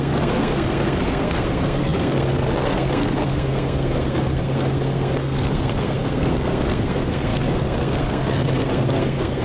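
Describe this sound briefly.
Kawasaki Ninja 1000 inline-four motorcycle engine running at a steady cruise under heavy wind noise on the microphone.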